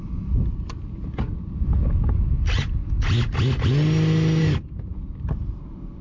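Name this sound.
drill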